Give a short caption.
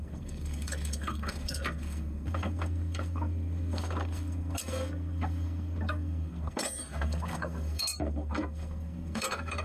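Irregular metallic clinks and clicks of a spanner and brass gas fittings as a regulator and hose connector are fitted at a gas bottle.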